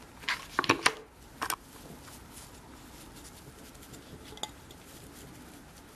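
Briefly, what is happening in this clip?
Light handling noises: a few brief knocks and rustles.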